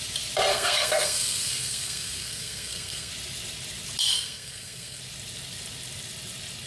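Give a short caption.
Butter melting and sizzling in a hot nonstick frying pan, the sizzle building as the pan heats and the butter foams.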